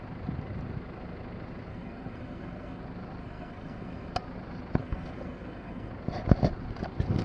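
A motor vehicle engine running steadily in the background, with a few sharp knocks near the end.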